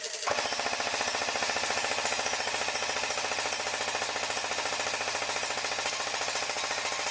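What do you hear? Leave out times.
AGM MG 42 airsoft electric gun firing full-auto: the rapid, even mechanical rattle of its gearbox cycling. It comes in three bursts.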